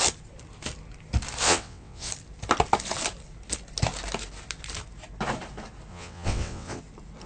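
Wrappers of sealed trading-card packs crinkling as a hand pulls the packs out of the box, in irregular crackles and rustles with a few sharper clicks.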